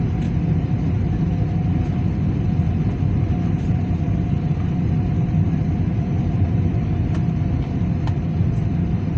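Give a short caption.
Steady engine and airflow noise heard inside a jet airliner's cabin during the approach to land.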